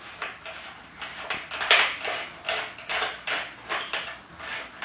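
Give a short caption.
Screwdriver turning out a small bolt from the side of a motorcycle helmet: a run of irregular clicks and scraping rasps of the tip working in the bolt head against the helmet shell.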